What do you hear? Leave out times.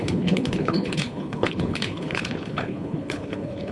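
Passenger train heard from inside the carriage while moving: a steady rumble of wheels on the track with many sharp clicks and rattles, under a thin motor whine that slowly rises in pitch as the train gathers speed.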